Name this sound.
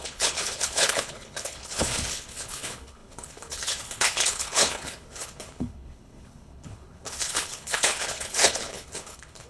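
card packs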